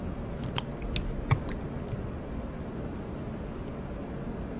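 A few small sharp clicks and wet ticks from chopsticks picking at and lifting slices of raw yellowtail amberjack sashimi, clustered in the first two seconds. One faint tick comes near the end over a low steady hiss.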